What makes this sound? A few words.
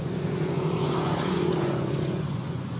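vehicle engine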